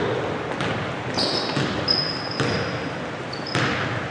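Basketball bouncing on a hardwood gym floor in irregular thuds, with short high sneaker squeaks from players running on the court.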